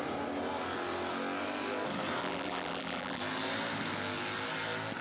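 Drag-racing motorcycle engines running hard at high revs, their pitch climbing as they rev.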